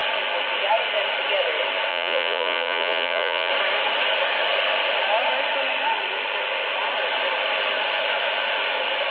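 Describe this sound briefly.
Shortwave AM broadcast from CFRX Toronto on 6070 kHz, received across the Atlantic: faint voices through static and hiss, too noisy to make out, in thin, tinny audio that runs on without a break.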